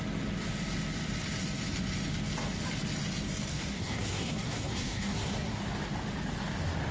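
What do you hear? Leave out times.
Fire engine running steadily while pumping water to a hose stream, with a hiss of spray from the water.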